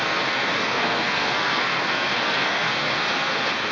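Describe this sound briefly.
Steady, even roar of hurricane wind and driving rain, with a faint steady high tone running through it.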